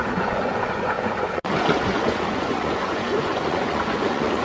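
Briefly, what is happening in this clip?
Shallow rocky stream flowing steadily, with light splashing of water as a gutted snake is rinsed in it by hand.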